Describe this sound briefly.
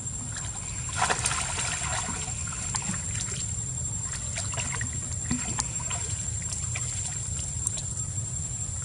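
Macaques swimming in a stone pool, splashing and sloshing the water.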